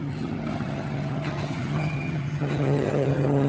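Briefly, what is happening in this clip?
Historic rally cars, among them a Mk1 Ford Escort, taking a tight bend one after another with their engines revving hard.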